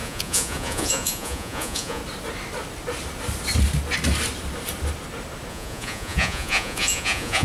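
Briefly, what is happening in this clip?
Four-week-old golden retriever puppies panting and snuffling, with many small scratchy clicks and rustles as they move about on a blanket.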